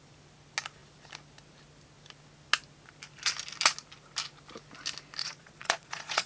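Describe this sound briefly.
Clear plastic pill organizer being handled and closed: a string of sharp plastic clicks and taps as its snap lids shut and it is moved.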